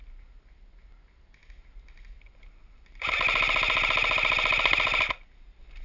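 Airsoft rifle firing one full-auto burst of about two seconds, a rapid string of shots over a whirring mechanism, as suppressing fire. It starts about three seconds in and cuts off sharply.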